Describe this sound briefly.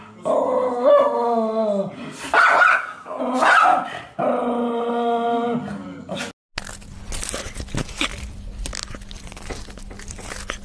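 A golden retriever puppy barking and yipping in pitched, bending calls.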